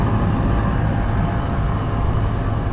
neoscenes: fixing the Medano Pass road